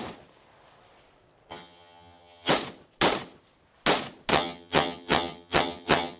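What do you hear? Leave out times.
Semi-automatic rifle fired rapidly, dozens of sharp shots in pairs and quick strings with short pauses between strings.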